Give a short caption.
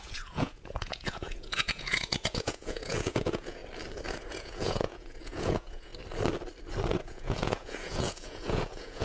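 Hard frozen ice being bitten and chewed, with dense, irregular crunching and cracking throughout.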